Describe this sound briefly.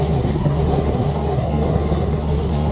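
CAC Winjeel's Pratt & Whitney R-985 Wasp Junior radial engine running steadily at full takeoff power during the takeoff roll.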